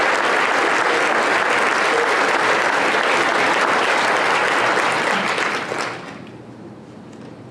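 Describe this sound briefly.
Audience applauding.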